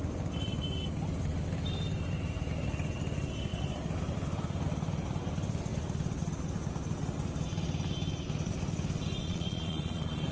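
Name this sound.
spray gun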